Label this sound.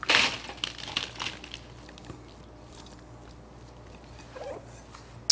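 tomatoes pouring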